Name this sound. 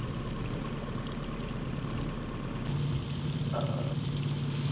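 outboard motor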